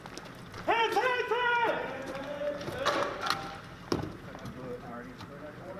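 A man shouts three quick words about a second in, followed by quieter voices, footsteps and gear rustling as men move through a doorway. A sharp knock comes just after four seconds.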